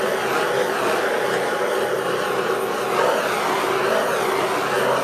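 Handheld gas torch burning with a steady roar as its flame is passed over wet acrylic pour paint.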